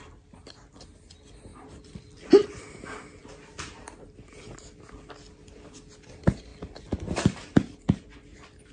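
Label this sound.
dog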